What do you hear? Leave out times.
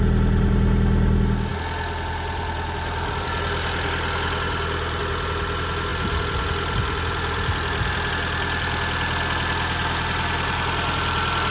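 Nissan CA20E four-cylinder engine of a TD2000 roadster idling steadily.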